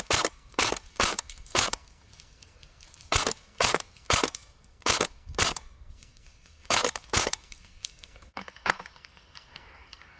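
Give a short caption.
Airsoft rifle firing sharp single shots in quick runs.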